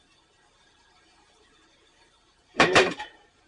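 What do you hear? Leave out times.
Light clicks from the plastic AeroPress being handled.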